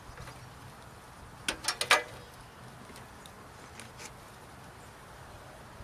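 A quick run of three or four sharp clicks and knocks about one and a half seconds in, from a beekeeper's hands on a wooden trap-out nuc box as he handles it to open it, with a couple of fainter ticks later over a low steady background.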